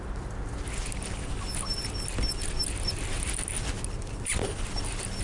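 Rustling and knocking against a body-mounted camera, with one sharp click about four and a half seconds in. Two quick runs of short, high-pitched chirps come and go over it.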